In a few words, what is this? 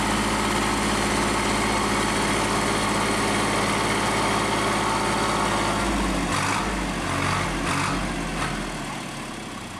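tractor engine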